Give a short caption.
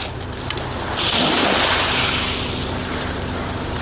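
Small waves washing onto a gravel shore in slow swells, over a steady low hum of a boat engine. Scattered small clicks and scrapes come from a dog licking and nosing an empty beer can on the gravel.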